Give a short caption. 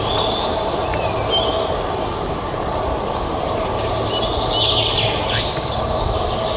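Birds chirping and calling, faint and scattered, over a steady low background hum.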